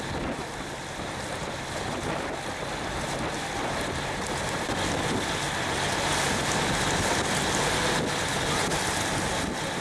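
Wind buffeting the microphone over the steady hum of a river boat's engine and rushing water, fading out near the end.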